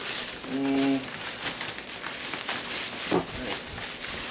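Plastic bubble wrap crinkling and crackling as it is handled and pulled around armor pieces in a cardboard box, with one louder snap about three seconds in.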